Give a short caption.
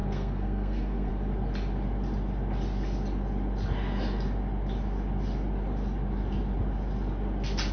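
A steady low hum and hiss, with scattered faint cracks and clicks as crisp pani puri shells are broken open with the fingers and eaten.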